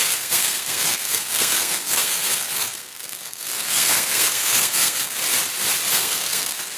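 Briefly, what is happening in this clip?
Hands raking and digging through a bed of small white foam beads, a dense, continuous rustling hiss.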